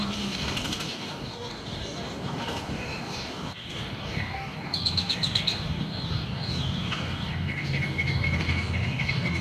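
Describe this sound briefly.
Many birds calling and chirping at once.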